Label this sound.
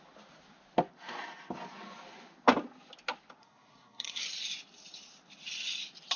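miter saw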